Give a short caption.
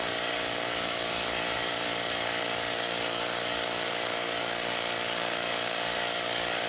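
DEKTON cordless three-function rotary hammer drill running steadily, hammer-drilling a 10 mm masonry bit into a block of bluestone. It bores in easily without needing to be pressed down.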